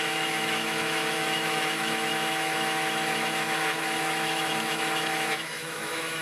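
Mini CNC spindle milling a slot in aluminium plate with a small end mill held in a new 4 mm collet: a steady spindle whine under the cutting noise, the new collet working fine. About five seconds in, the cutting noise stops as the bit lifts clear, and the spindle runs on more quietly.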